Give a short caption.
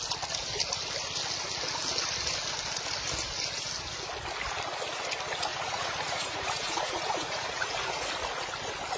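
Shallow river water rushing and splashing over and around rocks, a steady wash that changes abruptly in character several times.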